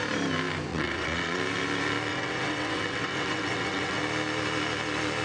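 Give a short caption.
Mud-bog truck engines revving hard through a mud pit, the pitch rising and falling.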